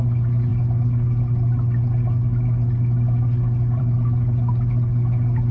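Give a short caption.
Aquarium filter running, heard underwater from inside the tank: a loud, steady low hum with a faint wash of moving water over it.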